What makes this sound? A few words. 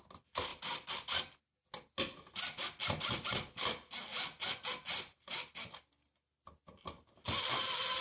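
power driver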